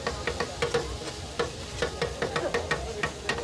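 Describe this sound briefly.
Metal spatula clattering and scraping in a pan as soya egg bhurji is stirred and chopped, with the food sizzling in oil.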